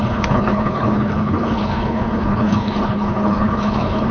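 Boat engine running steadily, a constant hum.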